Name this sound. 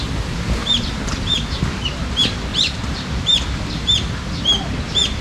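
bird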